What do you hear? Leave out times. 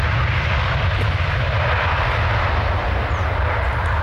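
Twin jet engines of an Airbus A330 at take-off thrust during the take-off roll: a loud, steady rumble with a broad hiss on top.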